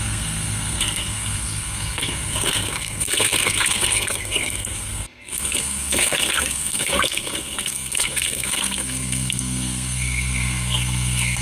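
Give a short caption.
Hands swishing and lifting vegetables in a metal basin of water: irregular splashes, sloshing and dripping, over a steady high hiss.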